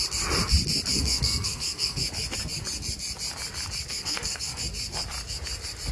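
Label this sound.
cicada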